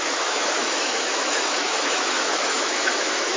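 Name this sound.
floodwater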